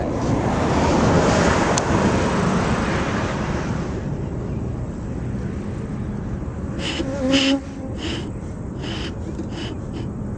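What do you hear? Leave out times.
Beekeeper's smoker bellows being pumped in short puffs of air while the kindling inside is coaxed alight, over wind buffeting the microphone.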